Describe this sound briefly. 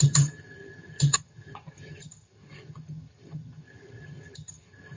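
Computer mouse clicks.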